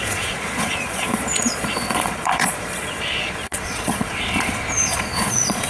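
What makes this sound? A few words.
songbird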